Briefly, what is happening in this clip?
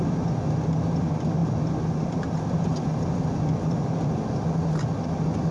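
Steady in-cabin noise of a car driving: engine and road noise with a constant low hum.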